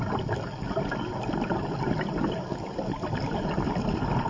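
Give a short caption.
Underwater sound on a scuba dive.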